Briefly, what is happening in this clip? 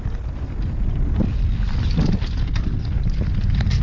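Wind buffeting the microphone of a camera on a mountain biker riding fast downhill on a dirt trail, with the bike's tyres rumbling and many sharp rattling clicks from the bike over bumps.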